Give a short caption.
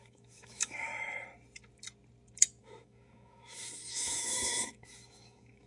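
A person slurping and chewing instant ramen noodles.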